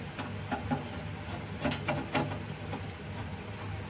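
A few short, light clicks and knocks from the metal case of a Denon AVR-1612 AV receiver being handled as it is opened, the sharpest about two seconds in, over a steady low hum.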